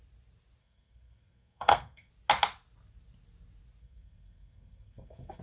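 Two short, sharp knocks about half a second apart, then fainter small taps near the end.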